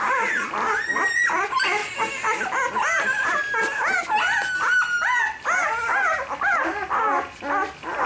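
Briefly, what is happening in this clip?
A litter of ten-day-old puppies whimpering and squealing together, a continuous stream of short, high, overlapping cries.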